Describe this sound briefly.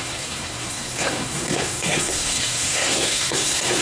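Food frying and sizzling in a pan while a utensil stirs and scrapes against the pan in quick clicks and knocks.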